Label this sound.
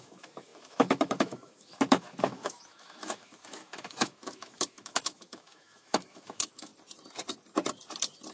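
mallet and chisel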